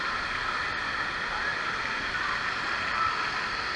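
Steady din of an indoor water park hall: running and splashing water mixed with many distant voices.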